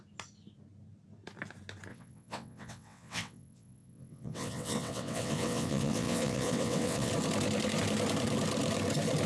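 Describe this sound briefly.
Metal wire whisk beating a soapy shower-cream mixture in a glass bowl: rapid clattering strokes of the whisk against the glass as the liquid is whipped into foam.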